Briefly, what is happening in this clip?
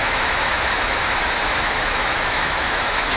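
Steady rush of air noise on the flight deck of an Airbus A340-300 in flight.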